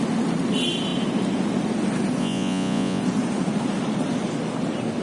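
Steady traffic noise from cars and motorcycles moving along a busy city street. A short high-pitched sound comes about a second in, and a fainter one about two and a half seconds in.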